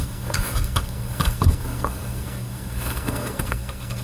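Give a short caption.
Irregular light clicks and taps of a wooden applicator stick against a laser-cut plywood plate as lubricant is dabbed around its pegs, over a faint steady low hum.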